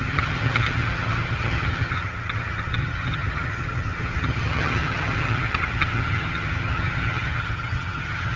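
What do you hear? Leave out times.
Airflow of paraglider flight rushing over the camera microphone.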